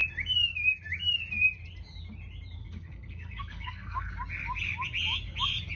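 Caged Chinese hwamei singing: loud, repeated down-slurred whistled phrases, a quieter spell about two seconds in, then fast, dense warbling that builds toward the end over a run of short, lower rising notes.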